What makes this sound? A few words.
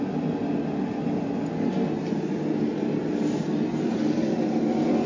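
forge furnace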